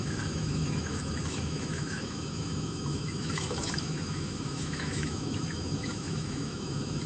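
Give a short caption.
Milk being stirred with a plastic ladle in a stainless steel pot: soft liquid swishing with a few light knocks of the ladle against the pot, over a steady low hiss.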